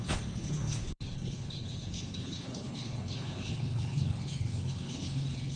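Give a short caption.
Small birds chirping over a low steady hum.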